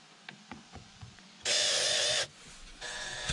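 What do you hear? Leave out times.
Cordless drill running in short bursts, working on fixings at a car seat frame.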